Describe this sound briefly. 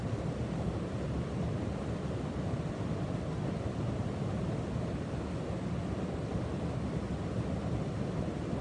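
Stream water rushing steadily over rocks and a small waterfall into a pool, a constant even rush with no let-up.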